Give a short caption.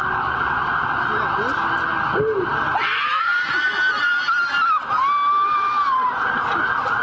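Radio interference on the microphone.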